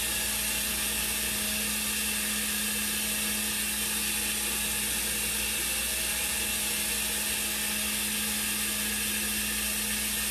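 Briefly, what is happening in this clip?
Thermwood CNC router running while it machines a wooden part: a steady hum and hiss from the spindle and machine, with faint brief whines now and then as the head moves.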